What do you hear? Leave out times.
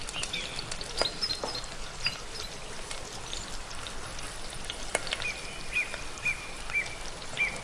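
Small birds chirping in short repeated series over a steady rush of flowing water.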